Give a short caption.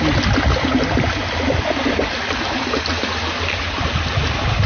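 Water running with force and splashing while goat intestines are rinsed by hand under the flow, with irregular low thumps from the handling.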